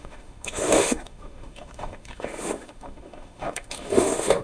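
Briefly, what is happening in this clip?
Close-miked eating of spicy tteokbokki with wide Chinese glass noodles.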